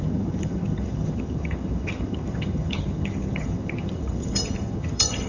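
A cat chewing and licking soft wet canned food, with many faint wet clicks and smacks. Near the end come two brief clinking rattles, the second the loudest.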